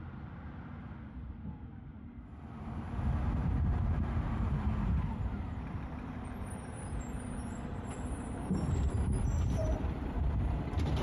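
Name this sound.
garbage truck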